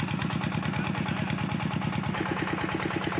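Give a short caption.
Old stationary diesel engine running steadily under load, driving a tubewell pump with a rapid, even knocking beat.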